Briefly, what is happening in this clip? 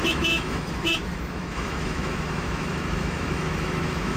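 Steady engine and road rumble of a KSRTC bus running in traffic, broken by short vehicle-horn toots.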